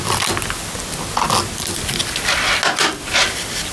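Adhesive roller (tape runner) drawn along the edges of a die-cut cardstock piece in several short rasping strokes, laying down tape adhesive.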